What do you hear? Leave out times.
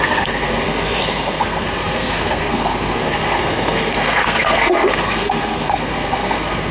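Soft splashing and trickling of river water stirred by a person wading and swimming, over a faint steady hiss.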